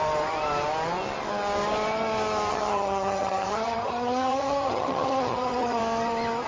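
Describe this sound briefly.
A hippopotamus breaking wind.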